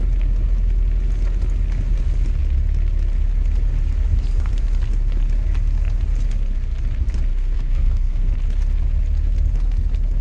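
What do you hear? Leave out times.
Jeep driving down a muddy mountain track, heard from inside the cab: a steady low rumble of engine and road noise with scattered rattles and knocks.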